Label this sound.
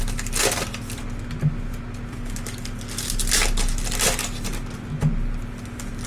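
card pack wrapper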